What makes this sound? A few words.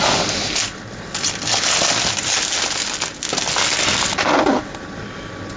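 knife chopping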